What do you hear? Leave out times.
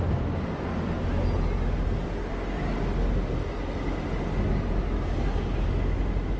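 Street traffic noise: a steady low engine rumble from vehicles close alongside, under a general hiss of city road noise.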